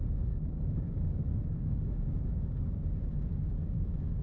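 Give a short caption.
A vehicle driving at highway speed: a steady, loud rumble of road and wind noise.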